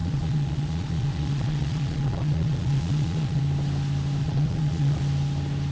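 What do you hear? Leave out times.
Motorboat engine running steadily at towing speed.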